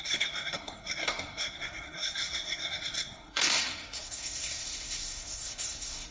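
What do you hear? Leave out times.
Hand file rasping along a chainsaw chain's cutters while it is sharpened, in repeated scraping strokes.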